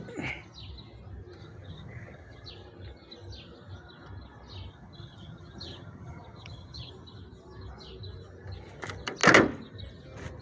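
Car bonnet of a Fiat Palio slammed shut about nine and a half seconds in: one loud, sharp thud.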